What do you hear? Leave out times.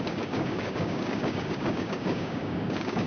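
A massed group of Bajo Aragón drums playing together.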